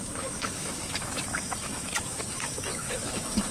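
Eating sounds: a steel spoon scooping rice from a steel serving bowl, with scattered small clicks and smacks of people eating by hand off banana leaves. The loudest click comes about two seconds in.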